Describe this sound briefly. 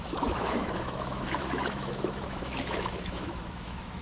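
Shallow river water rushing and splashing around a wader's legs while wading upstream through a stream.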